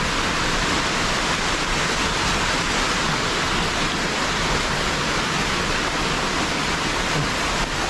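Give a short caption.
Steady, loud rush of water, an even hiss that does not change.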